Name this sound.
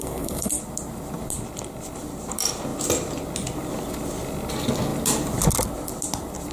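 Lego bricks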